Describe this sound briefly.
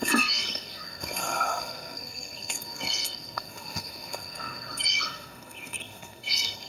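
Rural outdoor ambience: a steady high-pitched insect drone.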